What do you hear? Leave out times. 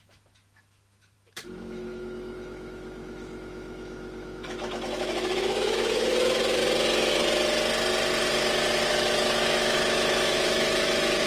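Peake Engines "Hypnocycle" miniature steam engine starting up and running fast.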